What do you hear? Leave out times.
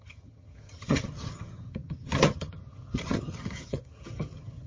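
Stacked plastic storage containers and bins being shifted on a store shelf, clacking against each other and the shelf: a few sharp clacks.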